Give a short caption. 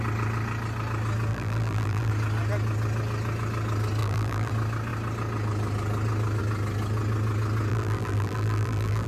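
Powertrac tractor's diesel engine running steadily under way.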